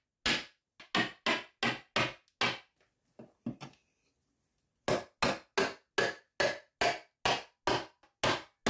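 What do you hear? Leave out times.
Hammer striking a plastic pry wedge driven in behind a painted wooden window casing to pry the trim off the wall.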